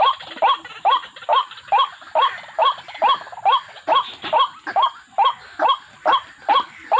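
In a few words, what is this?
waterhen call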